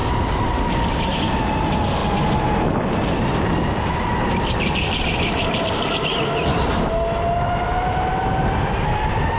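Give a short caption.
Electric go-kart motor whining at speed, its pitch rising and falling as the kart accelerates and slows through the corners, over a steady rushing noise.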